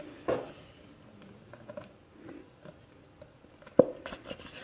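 Soft rustling and a few light clicks as a crochet hook pulls T-shirt yarn through a hole in a plywood basket base, with one sharper click about four seconds in.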